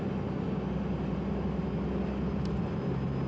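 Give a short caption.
Inside a moving city transit bus: the engine and drivetrain hum steadily under road noise from the tyres. Scattered clicks and rattles come through now and then.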